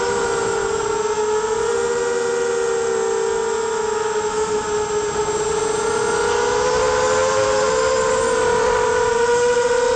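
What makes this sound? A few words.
drone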